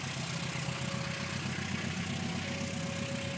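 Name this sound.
train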